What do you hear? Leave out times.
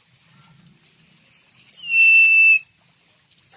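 A common iora (sirtu/cipu) singing: long, steady, high-pitched whistles.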